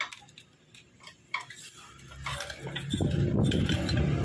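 Light ticks and clinks from motorcycle parts being handled. About halfway through, a louder low hum rises underneath them.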